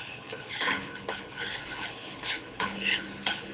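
Spoon stirring chopped onions and tomato paste frying in oil in a stainless steel pot, scraping against the pot in irregular strokes, with a light sizzle beneath. The paste is being fried into the onions.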